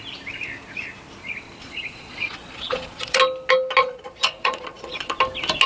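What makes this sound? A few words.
socket wrench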